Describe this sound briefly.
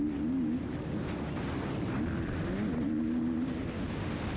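MX2 motocross bike engine revving up and falling back again and again as the bike is ridden hard around a dirt track. Wind rushes over the helmet-mounted camera.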